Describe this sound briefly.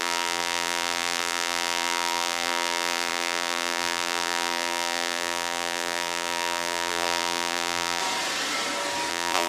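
iRobot Roomba robot vacuum running across a tiled floor. Its vacuum and brush motors make a steady whirring hum with a few thin whining tones.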